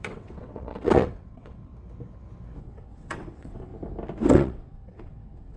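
2017 Nissan Rogue tail light assembly being pulled off its retaining clips: a light click, then a louder plastic pop as it comes free. Heard twice.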